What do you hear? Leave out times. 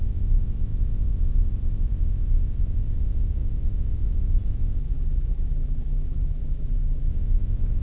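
Steady low hum and rumble of room or recording noise, with no distinct event.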